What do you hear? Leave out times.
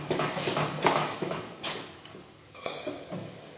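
Screwdriver work on the wooden frame of a Singer treadle sewing-machine table: a run of quick clicks and scraping.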